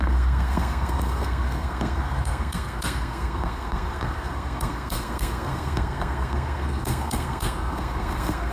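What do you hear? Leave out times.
Fingertips and nails tapping on small blue glazed pool tiles, and the tiles clicking as they are set down on a hard tabletop.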